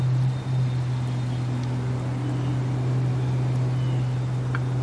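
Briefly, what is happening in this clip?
A steady low hum runs on without change.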